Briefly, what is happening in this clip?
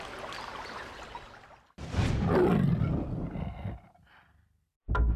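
Crocodile growling over rushing water and small chirping calls.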